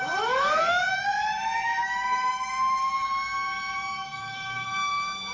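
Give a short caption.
HIFK's ice hockey goal horn, a siren-like wail, in a clean studio recording.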